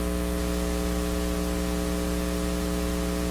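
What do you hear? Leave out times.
Steady electrical mains hum with a faint hiss: an even buzz of several fixed tones that never changes.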